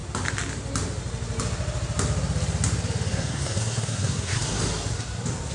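An engine running steadily, a low pulsing rumble that grows a little louder in the middle, with a few faint clicks over it.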